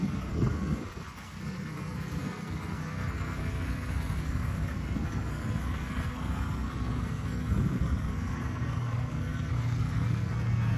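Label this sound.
truck engine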